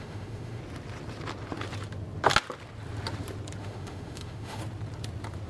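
Footsteps through forest undergrowth, with dry twigs and branches cracking underfoot and one loud snap about two seconds in.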